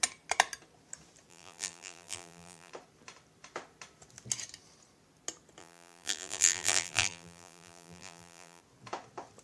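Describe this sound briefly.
Irregular small clicks, taps and short rattles of a hand tool and metal parts being handled while a chainsaw cylinder is fitted and fastened to its crankcase.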